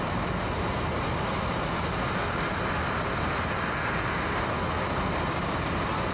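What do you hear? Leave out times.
Steady low rumble of a crane's engine running while the crane holds the weight of a ship's yard.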